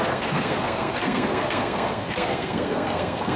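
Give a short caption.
Hoofbeats of a ridden Thoroughbred gelding moving on the dirt footing of an indoor arena: a steady run of beats that grows fainter as the horse moves away.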